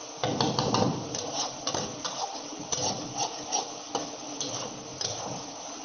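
Metal spatula stirring broiler chicken feet in thick masala in a kadai: repeated scrapes and knocks against the pan, starting about half a second in, over a steady sizzle as the gravy cooks down.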